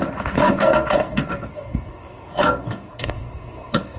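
Scattered clicks and knocks of a Nylint toy truck trailer being handled and worked with the fingers, a cluster in the first second and a few more later, as a bent part is coaxed back straight.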